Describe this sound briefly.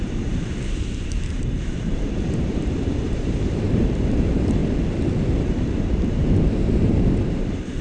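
Airflow buffeting the microphone of a camera carried in flight under a tandem paraglider: a loud, steady low rumble of wind.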